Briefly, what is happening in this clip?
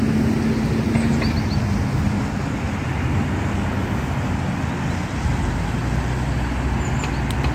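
Outdoor ambience dominated by a steady low rumble of road traffic.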